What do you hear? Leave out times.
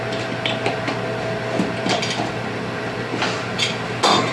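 Cardboard product box being handled and opened: small clicks, taps and rustling of cardboard.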